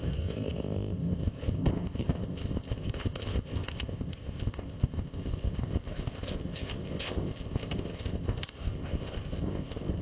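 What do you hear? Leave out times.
Downhill mountain bike ridden fast down a dirt forest trail, heard through the rider's mounted camera: a constant low rumble of tyres and air, with frequent sharp knocks and rattles of the bike over bumps.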